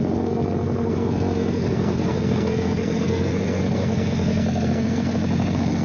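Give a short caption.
Small single-cylinder engine of a custom Honda Monkey, a 124.8 cc Daytona engine, running steadily.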